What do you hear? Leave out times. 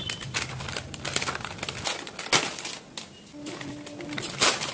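Metallised plastic snack packets crinkling and crackling as they are handled and one is opened, in irregular sharp crackles.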